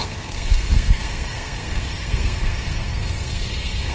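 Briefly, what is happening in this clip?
Wind buffeting the microphone: a low rumble that swells and fades in gusts, with a few sharp clicks.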